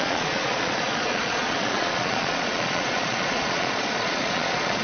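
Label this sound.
spray welding torch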